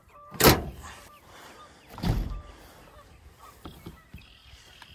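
Knocks from handling a pickup truck's camper topper at its side window: a sharp knock under a second in and a duller thud about two seconds in.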